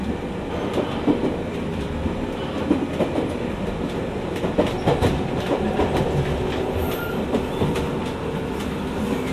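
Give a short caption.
Jomo Electric Railway 700 series electric train (a former Keio 3000 series car) running between stations.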